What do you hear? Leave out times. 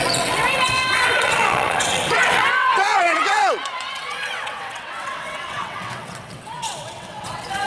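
A basketball bouncing on a hardwood gym floor during play, with players and spectators calling out and shouting throughout.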